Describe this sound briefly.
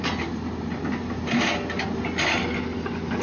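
Tata Hitachi hydraulic excavator's diesel engine running steadily under load while it scoops sand and swings its bucket over a tipper truck. Irregular sharp knocks and clanks from the bucket and the truck's steel body ring out over the engine throughout.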